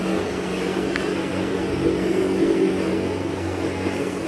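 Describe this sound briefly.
Boat's outboard motor running steadily at cruising speed: an even, droning engine note over the rush of water and wind past the moving hull.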